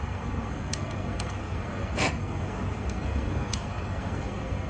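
A few light clicks and taps of small metal parts and screws being fitted into the front cover assembly of a Jack 5-thread overlock sewing machine, with one sharper click about one and a half seconds in, over a steady low hum.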